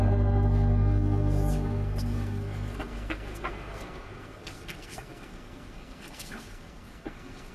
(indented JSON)
{
  "title": "Chartres, France - Mass in the Chartres cathedral",
  "date": "2017-08-05 18:45:00",
  "description": "An excerpt of of the mass in the Chartres cathedral. It's a quite traditional rite, as small parts are in latin.",
  "latitude": "48.45",
  "longitude": "1.49",
  "altitude": "163",
  "timezone": "Europe/Paris"
}